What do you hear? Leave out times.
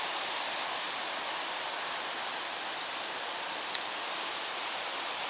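Sea waves breaking and washing up a pebble (shingle) beach, a steady rushing hiss.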